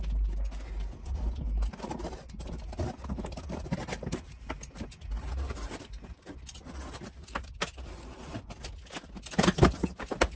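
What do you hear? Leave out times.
Packing tape on a cardboard shipping box being slit open, with irregular scraping, scratching and small clicks.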